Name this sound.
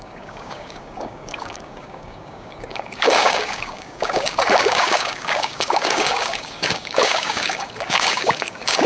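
fish splashing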